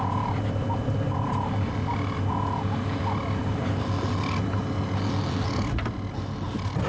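A steady low hum with a small animal's short call repeated at an even rhythm, roughly one every half second to second. There are a couple of faint knocks near the end.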